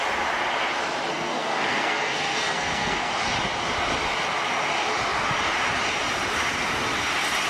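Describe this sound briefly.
Twin jet engines of a Boeing 737 freighter running steadily as it taxis onto the runway.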